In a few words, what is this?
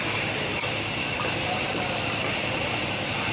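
brake caliper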